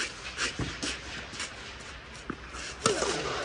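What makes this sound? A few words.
tennis ball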